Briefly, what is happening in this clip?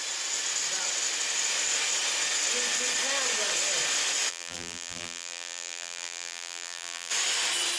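Angle grinder with a four-inch cutoff wheel cutting through the steel of a car door frame.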